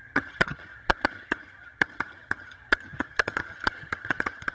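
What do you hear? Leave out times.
Sustained small-arms gunfire: many sharp shots, irregular and at times in quick strings.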